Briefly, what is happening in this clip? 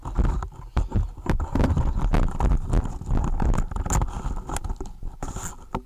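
Handling noise from a handheld camera carried while walking outdoors: a heavy rumble of wind on the microphone, with rustling of a jacket and many short knocks and scrapes.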